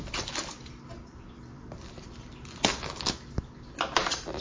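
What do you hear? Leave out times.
Seal tape on a cardboard product box being picked at and cut open with a small pointed tool: clusters of short scratches and tearing sounds.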